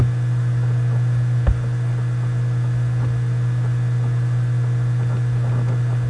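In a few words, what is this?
computer keyboard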